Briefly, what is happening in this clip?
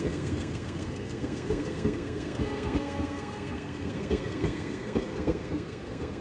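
Indian Railways passenger coaches rolling past close by at speed: a steady rumble with rapid clickety-clack of the wheels over the rail joints.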